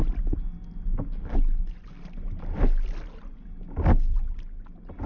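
Stand-up paddle board paddle strokes through lake water: the blade dips and pulls in a swishing surge a little more than once a second, about five strokes in all, with water lapping at the board's nose and low wind rumble on the microphone.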